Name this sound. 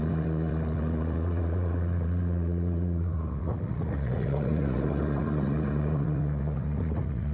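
truck engine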